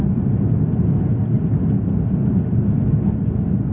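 Steady low rumble of an Airbus A340-600 in motion, its four Rolls-Royce Trent 500 engines and airflow heard inside the passenger cabin.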